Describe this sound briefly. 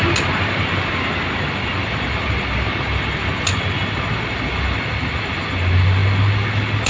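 Scissors snipping okra pods from the stalk.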